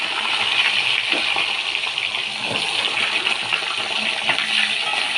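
Potato wedges and whole cumin seeds sizzling steadily in hot oil in a kadai, freshly added to the pan.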